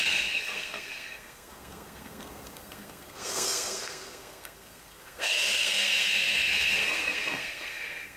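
A woman's breathing during a Pilates reverse knee stretch: two long, loud exhales, one at the start and one about five seconds in, each fading away over about two seconds, with a fainter inhale about three seconds in. The exhales go with the abdominal scoop of the exercise, the inhale with the return to neutral.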